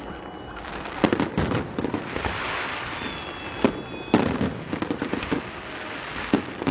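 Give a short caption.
Fireworks display: aerial shells bursting in a rapid, irregular series of bangs, with a hissing crackle between them.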